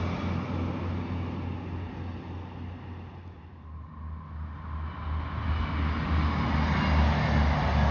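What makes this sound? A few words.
diesel train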